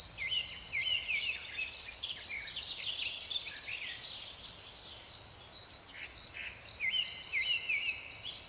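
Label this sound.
insect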